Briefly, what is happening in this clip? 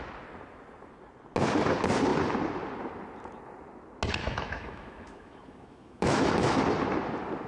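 Winda "Double Dealing" multi-shot consumer firework cake firing its aerial shells in sequence.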